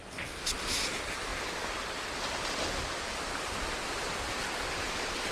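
Small choppy waves washing onto a gravelly, muddy shore, a steady rushing wash, with two short sharper splashes about a second in.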